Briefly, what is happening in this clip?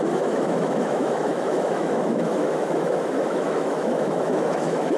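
Shallow stream running over stones and gravel, a steady babble of flowing water.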